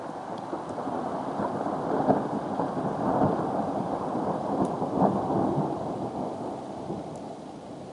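Rolling thunder rumbling during a thunderstorm: a long, deep rumble that swells over a few seconds with several louder surges, then dies away near the end.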